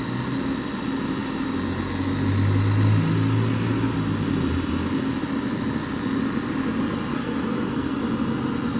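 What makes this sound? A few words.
water pump motor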